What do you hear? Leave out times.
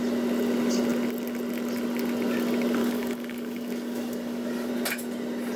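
Water boiling in a stockpot, a steady bubbling hiss, with a steady low hum underneath and a few short sharp clicks or splashes as the blanched duck is handled over the pot.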